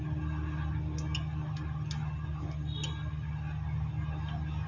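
Small, irregular plastic clicks and ticks as a phone's display assembly is worked loose from its frame with a thin plastic film, over a steady low electrical hum.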